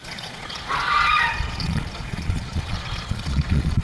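A short honking call about a second in, over a low rumble.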